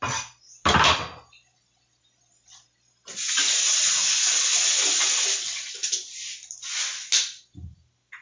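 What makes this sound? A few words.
water tap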